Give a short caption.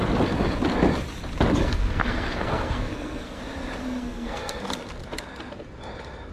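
Wind buffeting the action camera's microphone and knobby tyres rolling fast over dirt and gravel on a descending mountain bike, with scattered clicks and knocks from the bike.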